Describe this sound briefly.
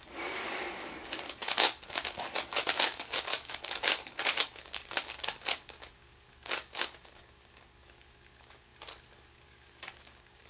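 Meffert's 4x4 puzzle cube being turned by hand: quick runs of sharp plastic clicks as its layers snap round.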